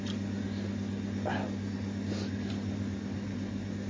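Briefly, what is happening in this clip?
A steady low machine hum that starts abruptly and holds evenly, with a few faint clicks over it.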